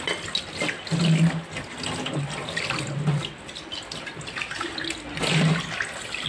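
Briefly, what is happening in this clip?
Dishes being washed by hand in a stainless steel sink: ceramic plates and glasses clink and knock against each other and the basin.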